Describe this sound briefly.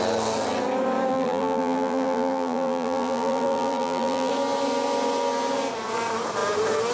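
Several vintage racing snowmobiles' two-stroke engines running hard at high revs, their pitch rising and falling as the sleds accelerate, back off and pass.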